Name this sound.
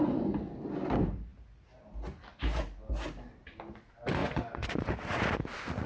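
drawer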